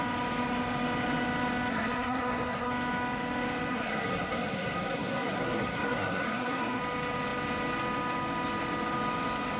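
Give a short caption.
Claas Jaguar 960 forage harvester running under load while chopping maize: a loud, steady machine drone with a steady high whine over it.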